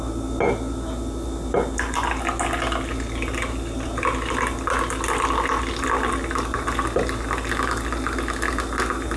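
Frothed milk poured from a glass measuring cup into a glass mug of coffee: a soft, crackly pour of foam and milk that stops shortly before the end. Two sharp glass clinks come about a second apart near the start.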